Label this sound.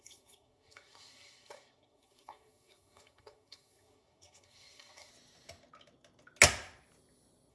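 coffee maker lid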